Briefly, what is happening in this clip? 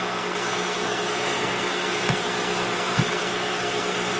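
Steady drone of running machinery throughout.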